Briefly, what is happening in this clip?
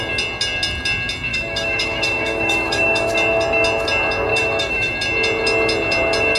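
Norfolk Southern freight locomotive's air horn blowing a string of long blasts and a short one as the train approaches the grade crossing, growing louder.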